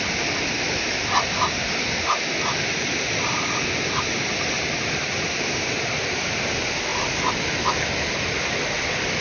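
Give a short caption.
Steady rush of river water pouring over a low weir.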